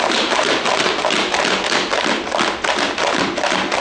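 Two plastic bottles of water with rocks, sand and dirt inside being shaken hard together, in a rapid, even rhythm of sloshing, knocking shakes as the rocks tumble against each other.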